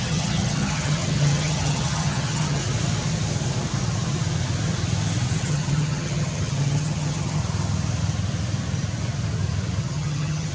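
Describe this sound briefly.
Steady outdoor background noise: a constant low rumble under an even hiss, with no distinct events.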